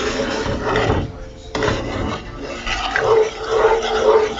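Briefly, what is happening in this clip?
Wooden spoon stirring milk gravy in a nonstick frying pan, a steady run of short scrapes against the pan bottom.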